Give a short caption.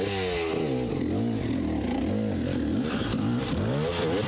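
Husaberg dirt bike engine revving up and down over and over as the rider works it up a rocky trail section.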